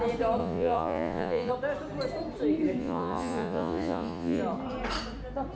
Gent, België - In the pastry shop
Aux Merveilleux de Fred (name in french), Mageleinstraat. An establishment where pastries and coffee are sold : it’s delicious and friendly. Terrible and adorable grandmothers !